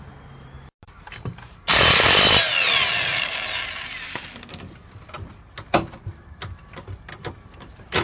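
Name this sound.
impact wrench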